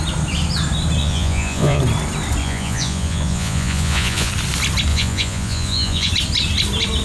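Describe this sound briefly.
Small birds chirping in short high calls.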